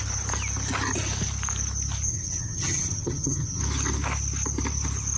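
Insects chirring steadily at a high pitch, with faint scattered ticks and rustles of a plastic bottle gripped in snake tongs being shifted about in grass.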